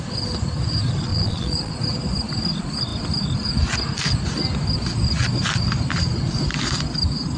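A steady, high, pulsing trill of insects running on in the background, with a low rumble and a few short clicks and scuffs.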